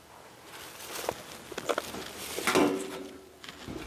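Footsteps and handling knocks as the roof is lifted off a wooden beehive: a few short knocks with a brief scrape, the loudest about three seconds in.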